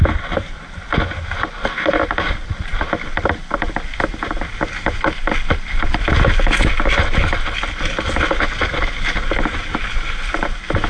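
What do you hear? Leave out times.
Mountain bike descending a dirt trail.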